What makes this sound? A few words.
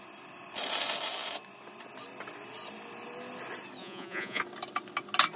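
welder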